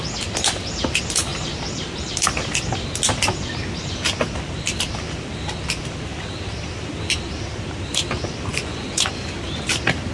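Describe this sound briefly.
Pruning shears snipping hydrangea stems and leaves for cuttings: sharp clicks at irregular intervals, sometimes several in quick succession.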